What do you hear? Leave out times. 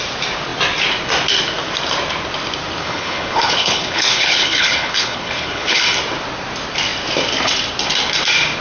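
Irregular bursts of clicking and clattering: a dog nosing and pushing a hard plastic toy about on a tiled floor.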